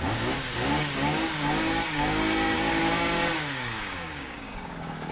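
Brush cutter's small petrol engine revved from idle so the gear head spins. It rises over about two seconds, holds at high speed for about a second, then drops back to idle.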